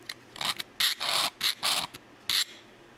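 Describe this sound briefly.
Handling noise of a steel dial caliper and a steel plate in gloved hands.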